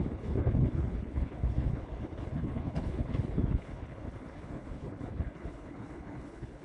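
Wind buffeting the microphone: an uneven, gusty low rumble, heavier in the first half and easing off about three and a half seconds in.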